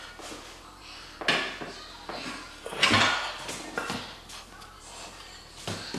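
Loaded barbell back squats with iron plates: the bar and plates rattle briefly on the reps, two louder ones about a second and a half and three seconds in.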